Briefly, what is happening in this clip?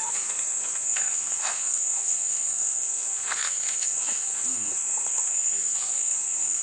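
Steady, high-pitched insect chorus, one unbroken drone, with scattered faint clicks and rustles.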